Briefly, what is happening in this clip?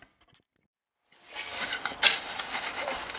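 A few light scuffs and taps of crumbly clay soil being handled by hand.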